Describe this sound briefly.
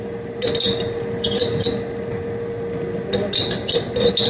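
A metal spoon clinking and scraping against a container in short clusters as thick coconut milk is scooped out over banana flower in a stainless steel pot, with a steady faint hum underneath.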